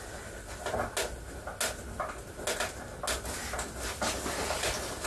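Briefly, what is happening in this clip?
Small hinge screws being driven by hand with a screwdriver into a wooden box: a string of irregular sharp clicks and small knocks, a few of them louder.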